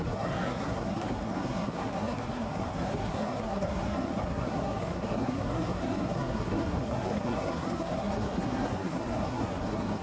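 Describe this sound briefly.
Steady road and wind noise of a moving car, heard from inside.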